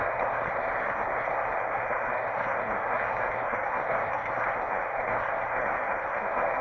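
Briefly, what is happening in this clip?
Steady hiss from a small FPV flying wing's Foxeer Arrow camera microphone, sent over the analog video link.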